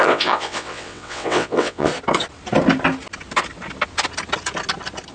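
Irregular clicks, taps and knocks of hands and tools working on a homemade jointer, undoing the fittings that hold its table.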